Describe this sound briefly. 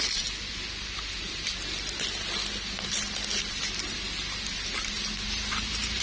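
Dry leaf litter crackling and rustling under gloved hands as wild mushrooms are pulled up, with a small knife scraping soil off their stems. Scattered sharp little clicks and crackles, irregularly spaced.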